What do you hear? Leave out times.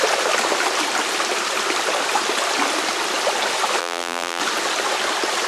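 A small woodland waterfall spilling in thin streams into a pool, a steady splashing and trickling of water.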